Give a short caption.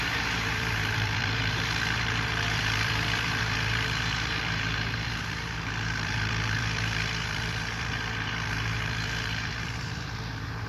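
Fiat tractor's diesel engine running steadily and gradually fading as the tractor moves away across the field.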